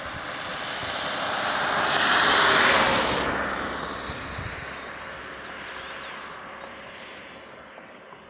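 A van driving past on the road: its tyre and engine noise builds to a peak about two and a half seconds in, then slowly fades away.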